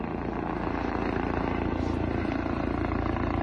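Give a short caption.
Rescue helicopter flying low overhead, its rotor and turbine noise loud and continuous, with a slow sweeping shift in tone as it moves past and comes round.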